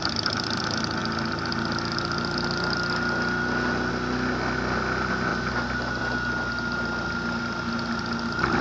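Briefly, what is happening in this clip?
An engine running steadily, with a high whine held through it.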